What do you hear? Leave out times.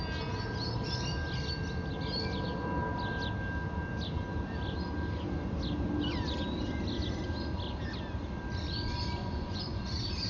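EL class diesel-electric locomotives running light engine, a low rumble that grows louder as they approach. Birds chirp throughout.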